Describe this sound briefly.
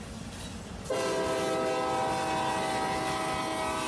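Union Pacific diesel locomotive's air horn on a passing freight train.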